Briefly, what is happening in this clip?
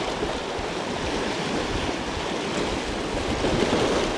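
Sea waves washing in and breaking over shoreline rocks.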